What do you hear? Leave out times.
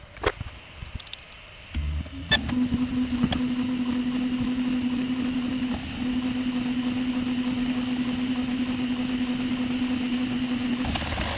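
Prusa MK4 3D printer.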